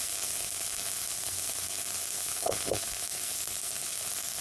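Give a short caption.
Computer mouse button clicks.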